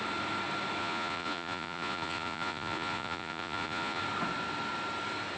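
Electric water pump motor running steadily as it builds pressure in the tank toward its 4 bar cut-out. A steady hum with a thin whine that stops shortly before the end.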